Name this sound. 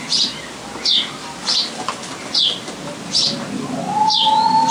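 bird and chickens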